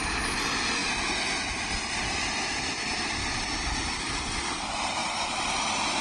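Miniature model jet turbine running on the ground, mounted on a foam RC B-2 bomber: a steady loud rush with a thin high whine that slowly rises in pitch.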